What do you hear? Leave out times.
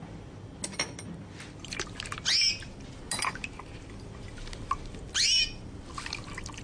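Kitchen handling sounds: several clicks and knocks of containers being moved.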